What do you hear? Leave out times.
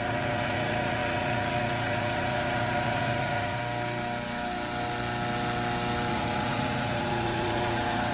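Petrol-engine balloon inflator fan running steadily at full speed, blowing cold air into a hot-air balloon envelope.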